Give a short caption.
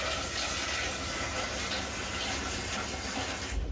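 Kitchen tap running steadily, filling with water.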